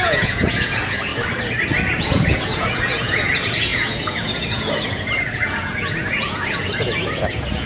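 White-rumped shama (murai batu) singing in a cage: a dense, unbroken run of quick whistles, sweeps and chirps.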